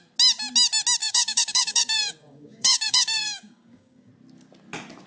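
Squeaky dog toy squeezed in quick runs of about six squeaks a second: a long run, a short pause, then a shorter run. A brief scuffling noise follows near the end.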